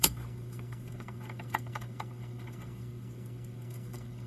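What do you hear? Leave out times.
Plastic wiring-harness connectors being pushed into a car radio module behind the dash: scattered sharp clicks and small rattles of plastic and wiring, irregularly spaced, over a steady low hum.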